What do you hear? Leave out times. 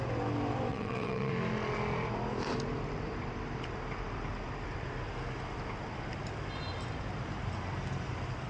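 Busy street traffic: engines running close by.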